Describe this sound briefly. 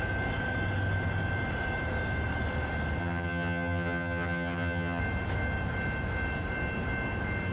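Commuter train with a diesel locomotive pulling away, its low rumble slowly fading, with a steady high-pitched whine held throughout.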